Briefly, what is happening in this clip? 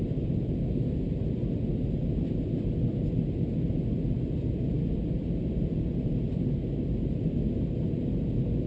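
Steady, low rumble of an Airbus A321 passenger cabin in flight on approach: engine and airflow noise, with a faint steady hum.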